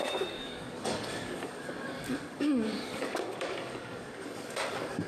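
Gym equipment being handled: scattered sharp knocks and clicks, about half a dozen, as a lifter reaches up to take the bar of a pulldown machine.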